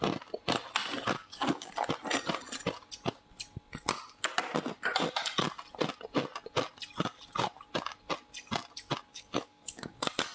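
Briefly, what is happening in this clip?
Close-miked crunching of hard ice slabs being bitten and chewed.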